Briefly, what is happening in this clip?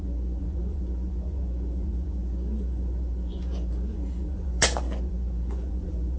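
A steady low hum.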